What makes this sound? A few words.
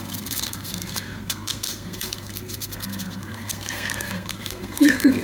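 foil wrapper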